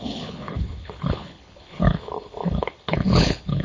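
Large pig grunting: a series of short, low grunts at irregular intervals, with a brief louder noisy burst about three seconds in.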